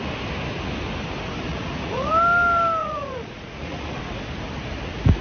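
Steady roar of Niagara's Bridal Veil Falls crashing down close by. Over it, twice, a long call rises and falls in pitch for about a second, and a low bump comes near the end.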